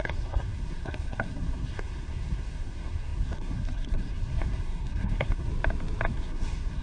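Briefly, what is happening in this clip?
Wind buffeting the camera's microphone on a moving bicycle, a steady low rumble.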